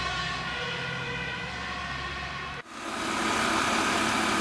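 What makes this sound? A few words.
fire engine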